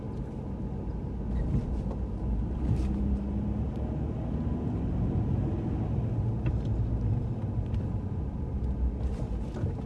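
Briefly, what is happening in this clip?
Car engine and road noise heard from inside the cabin while driving slowly, a steady low rumble, with a few faint clicks scattered through it.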